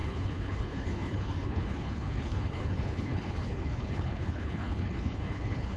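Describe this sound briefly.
Steady low drone of city traffic, even throughout with no distinct events.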